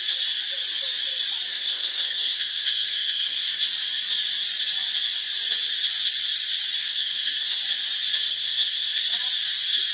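Steady chorus of insects: an even, high-pitched drone that does not change.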